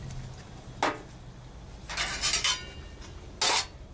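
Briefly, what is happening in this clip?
A chef's knife knocking and scraping on a stainless steel pan as kernels are shaved off a roasted ear of corn, a run of sharp metallic clicks.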